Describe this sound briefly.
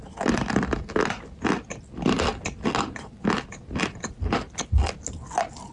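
Dry blue edible clay being bitten and chewed: a continual run of small crackling crunches. A few sharper, louder crunches stand out.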